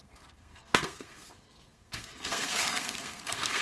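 A single sharp click about a second in, likely the book being set down, then from about two seconds in a steady crinkling rustle of wrapping material as hands dig through a box.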